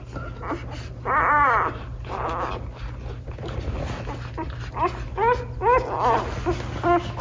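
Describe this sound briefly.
Newborn Australian Labradoodle puppies squealing and whimpering: short, high, wavering cries.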